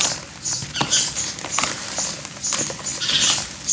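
Hands squeezing and crumbling a lump of wet charcoal in foamy water: quick, repeated squelches and splashes, about two or three a second, with a few sharp clicks.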